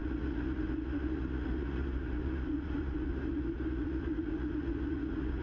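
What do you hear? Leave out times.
Light aircraft's piston engine and propeller running steadily in level flight: a constant, unchanging drone with a strong steady hum, mixed with wind noise on a camera mounted outside the plane.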